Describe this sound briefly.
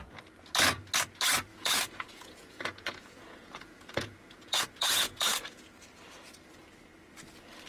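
Cordless drill-driver run in several short bursts, backing out the screws of the metal bottom cover of a Segway Ninebot F40 scooter's battery compartment.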